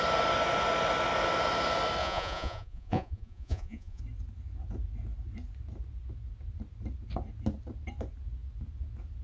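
A hot-air blower running steadily over the phone screen, a fan whir with a few steady tones, cuts off suddenly about two and a half seconds in. A sharp click follows, then light irregular clicks and ticks as a thin metal pry tool works under the edge of the iPhone XS Max's cracked screen to free its adhesive.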